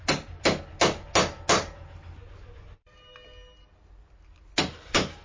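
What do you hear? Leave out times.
A hammer striking a steel punch to set the rivets that hold the bush retainer plate in an air cooler motor's end cover.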